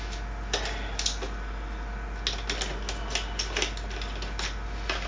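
Small metal screws and printer-kit fittings clicking and ticking as they are handled, about a dozen light, irregular clicks.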